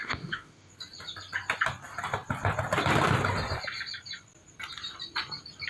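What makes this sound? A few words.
pigeon wings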